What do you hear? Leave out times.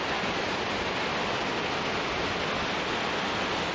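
Swollen, muddy river in flood rushing through rapids: a steady, even roar of water.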